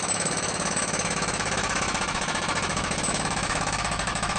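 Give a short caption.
Hydraulic breaker on a Kubota skid steer pounding old concrete, a rapid continuous hammering over the machine's running engine.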